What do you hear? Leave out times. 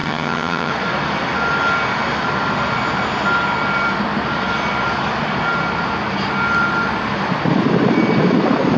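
Heavy vehicle engines rumbling.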